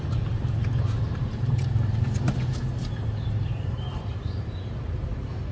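A puppy lapping milk from a steel bowl, heard as soft irregular clicks, over a steady low motor hum.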